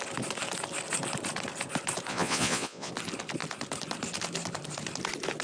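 Footsteps on a rough hill path: a dense, irregular run of short crackling clicks from shoes on loose stones and grit.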